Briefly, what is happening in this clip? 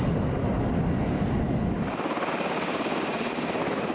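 Military aircraft in three short scenes. First a four-engine E-3 Sentry jet passes overhead, its pitch sliding down.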